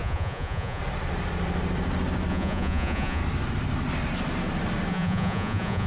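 Truck diesel engine running, heard from inside the cab, a steady low hum whose pitch rises slightly about one and a half seconds in and again near the end.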